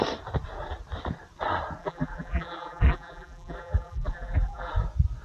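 A runner's breathing and footfalls while running on a sandy forest trail; the footfalls come as low thuds about two or three times a second, with breaths between them.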